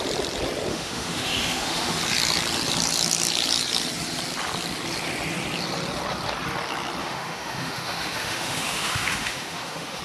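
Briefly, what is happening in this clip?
Moving car: steady engine hum with tyre and wind noise, and louder rushes of passing traffic a few times.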